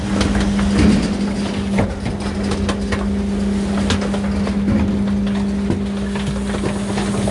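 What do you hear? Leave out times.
Electric rear-loader garbage truck's compactor cycling: a steady hum of the packer drive while the blade sweeps trash through the hopper. Plastic and cardboard crack and snap now and then.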